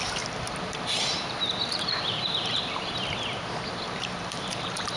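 Pool water lapping and splashing lightly around a man and a baby wading in it, with small scattered splashes. A faint, distant high voice sounds about a second in.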